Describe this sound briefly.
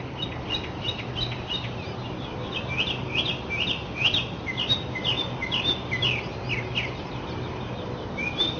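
Small songbirds chirping.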